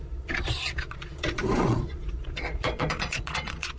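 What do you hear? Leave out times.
A wooden spoon stirring pasta in a metal pot, with scattered scrapes and knocks against the pot's side, coming in short bunches.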